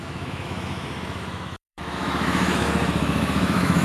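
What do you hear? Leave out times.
Jet engines of a Boeing 737-800, CFM56-7B turbofans, running with a steady rumble and a fast pulsing buzz.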